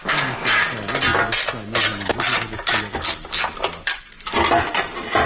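Dense run of sharp clinks and rattles from loose bolts and the motorcycle's skid plate being handled during removal.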